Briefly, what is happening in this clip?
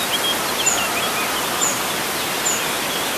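Countryside ambience: a steady hiss of background noise.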